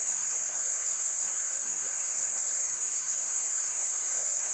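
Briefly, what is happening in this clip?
A steady chorus of tropical forest insects: a continuous shrill, high-pitched buzzing that does not change, with a few faint short sounds over it here and there.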